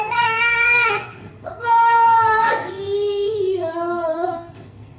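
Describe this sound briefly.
A young child singing unaccompanied, in three long held phrases with short breaks between them.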